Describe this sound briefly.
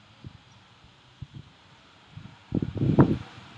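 A person's voice in a thinking pause.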